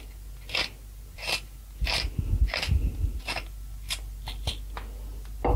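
Pepper mill grinding black peppercorns: a faint run of short crunches, about one and a half a second, one per twist. A louder knock comes near the end.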